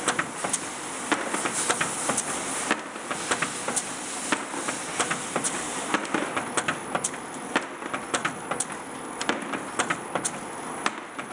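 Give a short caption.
Capcoder 570 capping machine running.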